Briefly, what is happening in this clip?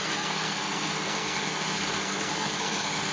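Small stationary petrol engine running a forage chopper at a steady speed, with the cutter's constant whirring rush over the engine note.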